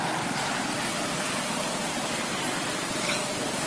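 Steady outdoor traffic noise from motorbikes running along a nearby road, with a faint steady tone coming in about halfway through.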